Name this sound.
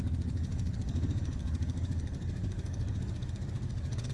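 ATV engine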